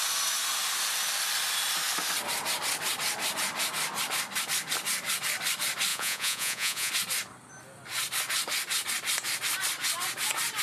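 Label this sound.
sandpaper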